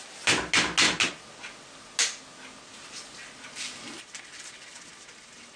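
Sharp knocks from a screwdriver being worked on the corroded reservoir cap screws of a motorcycle clutch master cylinder: four quick strikes about half a second in, then one more just under a second and a half later.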